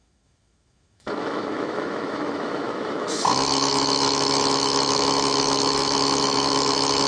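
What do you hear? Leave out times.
Small gas burners of a turbine-blade thermal-barrier-coating test rig: a steady hiss starts.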